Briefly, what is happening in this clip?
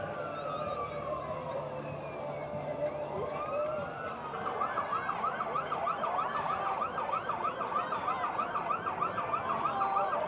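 Police vehicle sirens sounding over crowd and street noise.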